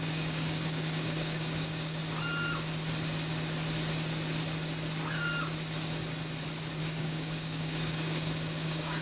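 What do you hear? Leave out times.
Leadwell V-20iT CNC machining centre working a brass part.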